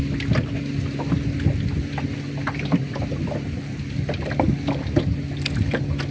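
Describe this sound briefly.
Small riverboat's engine idling with a steady low hum, while water laps and slaps against the wooden hull and the fishing line is handled in irregular small clicks and splashes.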